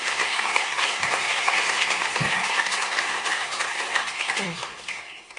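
Audience applauding, which starts straight away and dies down near the end.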